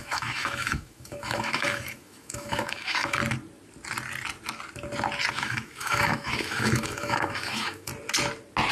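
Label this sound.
spoon stirring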